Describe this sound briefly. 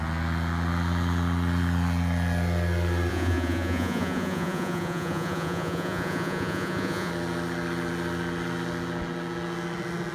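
Paramotor engine and propeller at full power for takeoff and climb.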